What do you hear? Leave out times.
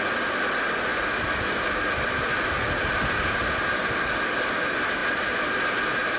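Drive motor and propeller of a model fishing boat running steadily out of the water, a constant high whine.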